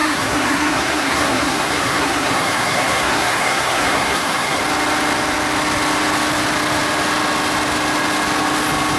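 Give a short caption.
Versatile D-100 articulated tractor's Ford diesel engine running steadily while it pulls the drag sled.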